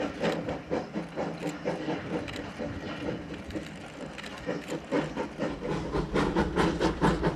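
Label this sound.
steam train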